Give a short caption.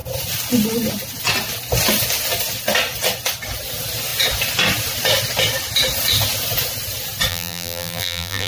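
Chopped onion and garlic sizzling in hot oil in a wok, starting as the onion goes into the pan, with a metal spatula repeatedly scraping and clanking against the wok as it is stirred.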